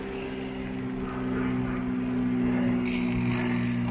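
Ride noise from a road bike picked up by a handheld camera: wind rumble on the microphone with a steady low hum, which swells a little in the middle. A hiss comes in near the end.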